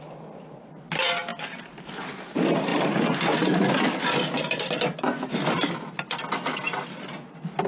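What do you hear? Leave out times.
Scrap metal, a wire rack and bottles clattering and clinking as they are pulled out of a packed van load by hand, in several stretches of rummaging with short quiet gaps between them.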